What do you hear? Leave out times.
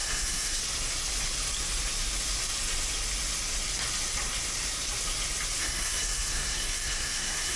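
A steady hiss, with a serving spoon clinking against a bowl and plate a few times as food is dished up.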